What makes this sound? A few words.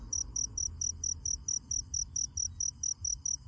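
cricket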